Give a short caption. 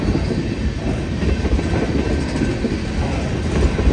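Freight cars of a long CN train rolling slowly past: a steady rumble with the clickety-clack of wheels over the rail joints.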